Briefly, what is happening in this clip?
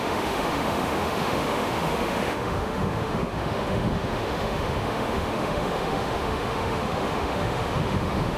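Ocean surf breaking and washing in, a steady rush of white water, with wind buffeting the microphone.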